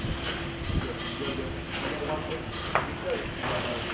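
Cattle shuffling in a barn, with scattered knocks of hooves on the concrete floor.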